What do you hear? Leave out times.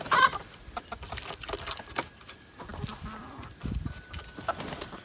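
Hens clucking as they forage.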